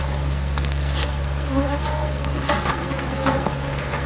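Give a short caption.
Japanese honeybees buzzing around their stacked wooden box hive as it is opened to add a box, with a couple of light knocks.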